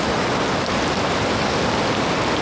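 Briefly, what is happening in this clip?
Pork intestines and pork belly sizzling on a hot grill pan.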